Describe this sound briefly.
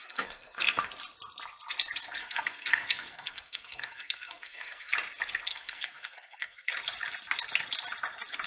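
Eggs frying in hot fat in a frying pan: a steady sizzle full of small crackles and spits.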